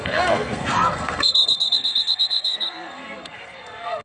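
Shouting voices from the sideline and stands during a football play, then a referee's pea whistle trilling for about a second and a half, blowing the play dead after the ball carrier is tackled.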